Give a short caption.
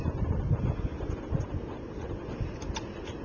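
Hunter Westminster 52-inch ceiling fan running, a steady low whoosh of moving air with scattered light clicks.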